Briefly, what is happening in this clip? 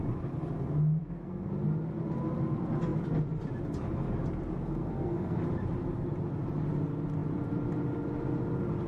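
Mitsubishi Fuso PA-MK25FJ route bus under way, heard from inside the cabin: a steady diesel engine drone with road rumble.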